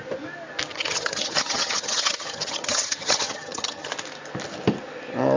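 Trading cards handled and shuffled by hand: a run of crinkling and rustling that starts about a second in and lasts about three and a half seconds.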